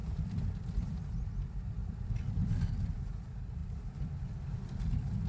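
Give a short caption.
A car driving along the road, heard from inside the cabin as a steady low rumble of engine and tyre noise.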